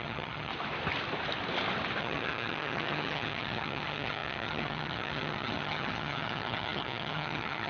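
Wind rushing on the microphone over water sloshing and splashing, a steady noise that swells a little about two seconds in.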